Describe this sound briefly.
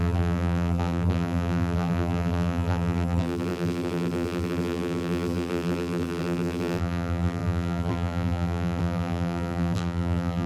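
Steady low rumble with hiss from a large pot of milk tea boiling hard over a burner.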